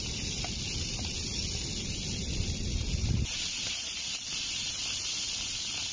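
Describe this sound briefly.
Seafood frying in hot oil: a steady, loud sizzle.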